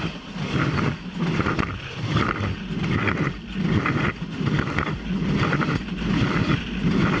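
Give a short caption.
Union Pacific freight train rolling directly overhead, heard from between the rails: a loud, rhythmic clatter of steel wheels on the rails over a steady low rumble.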